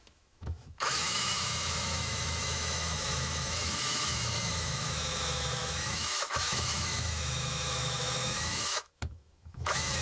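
Power drill boring down through a clamped stack of old hardback books. It starts about half a second in, runs steadily with a brief dip past the middle, cuts off shortly before the end and starts again.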